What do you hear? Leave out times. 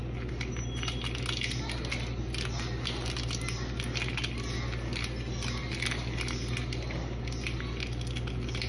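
Syrup-soaked chocolate chip pancakes being pulled apart and lifted by hand: soft sticky squishing and tearing with scattered small clicks and crackles, over a steady low hum.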